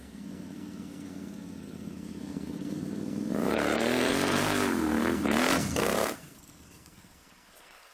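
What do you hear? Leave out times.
Scrambler-style motorcycle engine running and being ridden off, its pitch climbing and falling again in several revving surges as the throttle is opened and closed.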